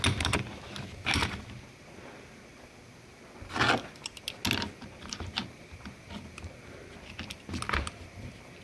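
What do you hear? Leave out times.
Adjustable wrench clinking and clicking against a steel quick-connect air plug as the plug is loosened from an impact wrench's air inlet: irregular sharp metal clicks.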